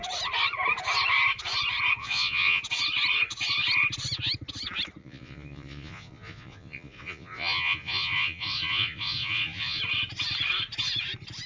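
Bush quail calls used as a hunting lure: rapid, loud chattering in two long bouts with a pause of a couple of seconds in the middle. A low steady hum runs underneath.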